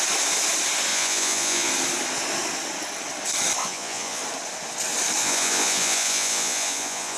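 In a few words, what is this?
waves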